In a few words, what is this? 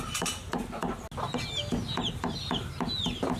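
knife chopping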